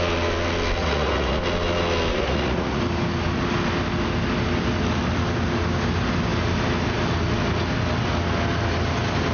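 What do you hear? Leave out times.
John Deere tractors running steadily under load while a trailed forage harvester chops grass and blows it into a silage trailer.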